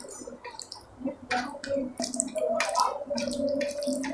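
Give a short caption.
Close-miked fingers mixing and squeezing sticky sabudana khichdi with curd on a steel plate: a run of wet, sticky clicks and squishes.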